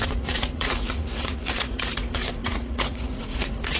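A deck of tarot cards being shuffled by hand: a quick, quiet run of card clicks and taps.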